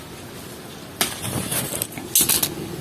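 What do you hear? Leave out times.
Green fruit being picked by hand from a tree: leaves rustle and stems snap with sharp clicks.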